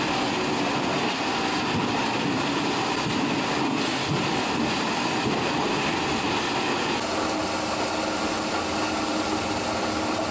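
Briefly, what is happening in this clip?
Plastic pipe crusher running, its rotor chopping a white plastic pipe into flakes: a dense crackle of impacts over the steady hum of the machine, changing in character several times.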